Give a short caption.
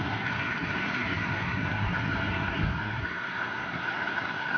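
Kubota RT120 walking tractor's single-cylinder diesel engine running steadily while it pulls a trailer loaded with rice sacks.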